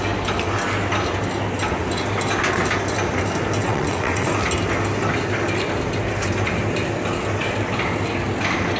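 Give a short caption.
Bouillon cube pressing and wrapping machine line running.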